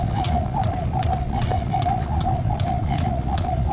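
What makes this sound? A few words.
jump rope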